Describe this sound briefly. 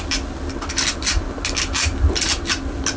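Metal bus bars being placed over the threaded terminal studs of LiFePO4 battery cells: irregular light clicks and taps of metal on metal.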